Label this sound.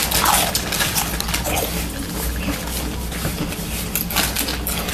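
chip bag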